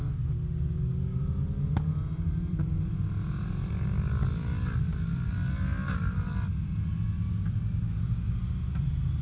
Glenshire, York, UK - Motorcycle Wheelie World Championship 2018...
Motorcycle Wheelie World Championship 2018 ... Elvington ... Standing Start 1 Mile ... open lavalier mics clipped to sandwich box ... positioned just back of the timing line finish ... blustery conditions ... all sorts of background noise ...